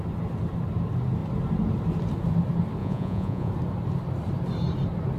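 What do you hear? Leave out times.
Steady low rumble of a road vehicle, with no change in pitch or level.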